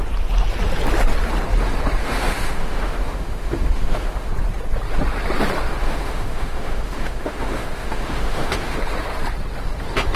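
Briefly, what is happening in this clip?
Sea water rushing and splashing in surges, with wind buffeting the microphone in a low rumble.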